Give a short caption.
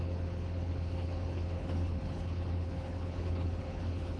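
Euro 3 Cummins diesel engine of a Dennis Dart SLF single-deck bus running steadily, a constant deep drone at an even pitch, heard from inside the passenger saloon.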